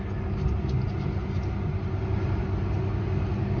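A steady low mechanical hum, with a few faint light clicks as the plastic cap of the magnetic system filter is screwed back in by hand.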